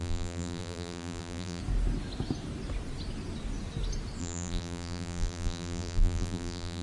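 Small birds chirping in short, scattered calls over a steady low outdoor rumble.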